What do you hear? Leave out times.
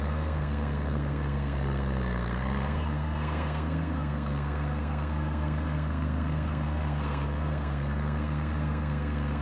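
Oliver 1600 tractor's six-cylinder engine running steadily under way, heard close up from the driver's seat.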